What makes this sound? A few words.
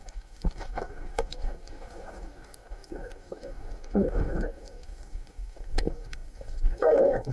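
water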